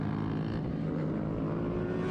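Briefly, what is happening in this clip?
Several small motorcycle engines running and revving as the bikes ride, their pitch rising and falling with the throttle over a steady rumble of engine and wind noise.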